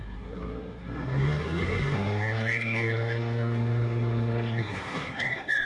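Coach bus's diesel engine revving up and holding at a steady high speed for several seconds, then dropping away about four and a half seconds in, while bystanders shout over it.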